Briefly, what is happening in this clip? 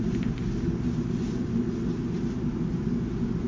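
Propane turkey-fryer burner running steadily under a steel disco wok: a low, even rumble.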